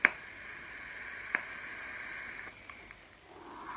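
Long draw through an Antman 22 rebuildable dripping atomizer on a firing mod: a steady hiss of air and sizzling coil, with two sharp pops about a quarter second and one and a half seconds in. Near the end comes a breathy exhale of vapour.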